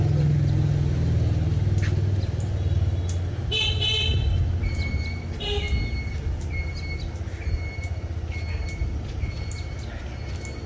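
Outdoor background: a steady low rumble, with a short high horn-like toot about three and a half seconds in and another about five and a half seconds in, then a faint high beep repeating a little faster than once a second.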